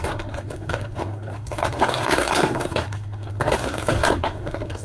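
Clear plastic packaging crinkling and crackling as an action figure is worked out of its tray, in irregular bursts that are loudest about two seconds in and again near four seconds.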